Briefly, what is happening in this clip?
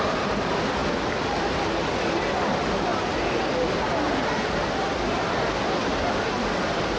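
Steady, rushing din of an indoor swimming pool during a race: swimmers splashing along the lanes under a general crowd hubbub.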